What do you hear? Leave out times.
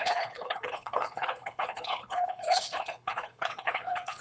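Pigeons pecking at feed: a dense, irregular run of quick beak clicks and taps.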